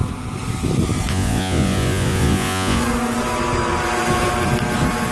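Propeller motor of a radio-controlled model airplane whining as the plane flies past, its pitch falling over the first few seconds and then holding steady. A constant low rumble runs underneath.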